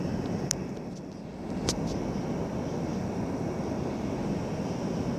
Ames, IA, USA - Sunday Evening on the Bridge
Sunday evening on the bridge by Brookside Park
28 September 2015